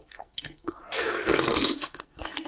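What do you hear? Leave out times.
Close-miked eating of spicy beef-brisket soup with noodles: steady wet chewing and smacking, broken by four long slurps of noodles and broth from a wooden spoon.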